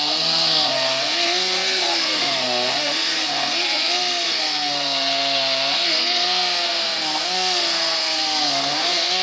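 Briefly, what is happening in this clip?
Chainsaw cutting into a large tree, its engine pitch dipping and rising again and again as the chain comes under load in the wood and frees.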